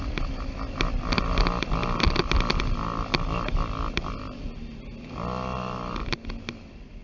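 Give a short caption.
Suzuki Ozark 250 ATV's single-cylinder four-stroke engine running as it rides a bumpy dirt trail, with frequent knocks and rattles from the machine over the bumps.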